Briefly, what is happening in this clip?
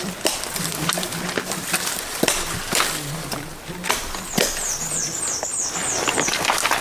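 Hatchet chopping branches off a downed tree.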